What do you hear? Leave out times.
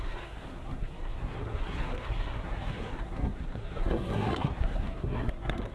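Wind rumbling on the microphone over water splashing and lapping around a kayak on open water.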